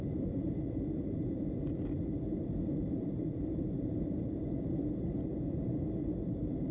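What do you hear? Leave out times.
Steady cabin roar of a Boeing 757-200's engines and rushing air during the climb after takeoff, heard inside the passenger cabin, with faint steady high whine tones above the low rumble.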